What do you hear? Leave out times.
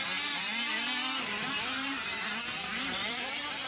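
Several 1/5-scale gas RC off-road trucks racing, their small two-stroke engines revving up and dropping back again and again, several at once and overlapping.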